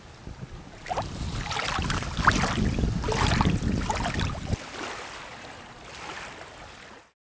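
Small waves washing and splashing over a pebbly shoreline, starting about a second in, loudest in the middle, then fading until the sound cuts off near the end.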